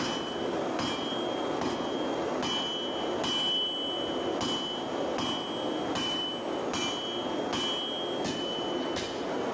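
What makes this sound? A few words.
anvil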